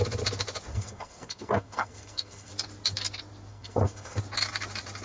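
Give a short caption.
Metal hand tools and a hand crank drill handled and set down on a cloth-covered workbench.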